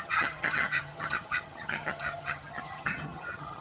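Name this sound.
duck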